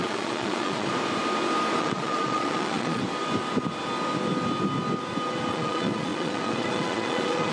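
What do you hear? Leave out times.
A DB electric locomotive-hauled regional train moving past along the platform: steady rolling rumble with an electric whine of several steady tones.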